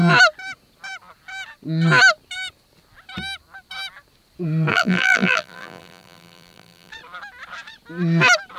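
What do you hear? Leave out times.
Canada geese honking as a flock flies in.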